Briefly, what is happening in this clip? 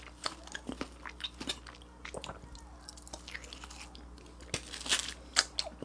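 A man biting into and chewing soft, creamy durian flesh: faint, scattered wet mouth clicks and smacks.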